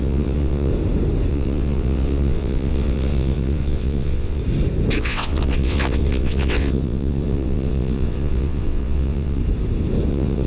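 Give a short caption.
Wind rushing over a GoPro's microphone in paraglider flight: a steady, heavy rumble. A few short high beeps come through here and there.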